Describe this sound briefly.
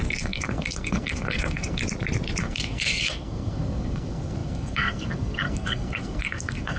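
A cat chewing and smacking at a treat held to its mouth: a dense, irregular run of small sharp clicks.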